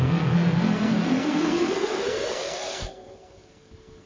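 A loud whooshing, engine-like sound whose pitch climbs steadily, cut off abruptly about three seconds in, as if played back from a device and stopped.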